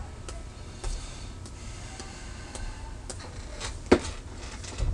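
Low room hum with scattered faint clicks, and one sharper click about four seconds in.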